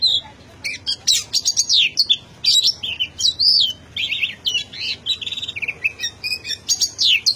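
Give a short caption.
Oriental magpie-robin (kacer) singing without pause: a fast, unbroken run of varied high phrases with only the briefest gaps.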